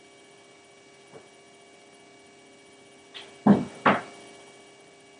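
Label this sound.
thump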